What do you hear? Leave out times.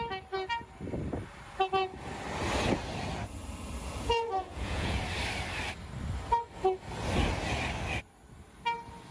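A montage of short clips of electric trains passing at speed, sounding short two-tone horn blasts over the loud rush of their passing, with abrupt cuts between clips. One of the trains is an Avanti West Coast Pendolino.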